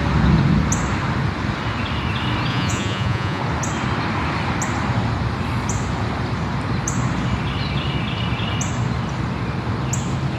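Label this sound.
bird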